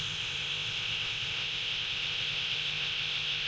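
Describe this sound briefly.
Angle grinder running steadily with an orange polishing wheel, steel needle-nose pliers pressed against it with a steady hiss of polishing.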